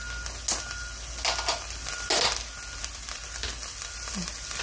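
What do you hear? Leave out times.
Sweet corn kernels frying in a little oil in a nonstick pan: a soft sizzle with a few sharp pops.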